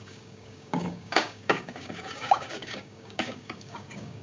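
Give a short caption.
A wooden spoon stirring and scraping in steel cooking pots, with scattered knocks and clicks against the metal.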